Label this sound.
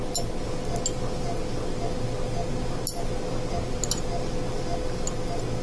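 dental explorer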